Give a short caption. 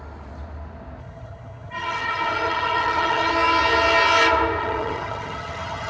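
Long Island Rail Road diesel push-pull train sounding its horn in the grade-crossing pattern as it approaches.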